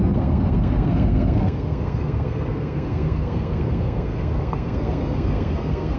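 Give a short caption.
City street ambience: wind rumbling on a phone microphone mixed with traffic noise.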